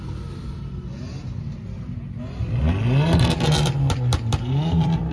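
Car engines idling, then a sports car's engine revved twice, rising and holding briefly each time, with sharp crackles.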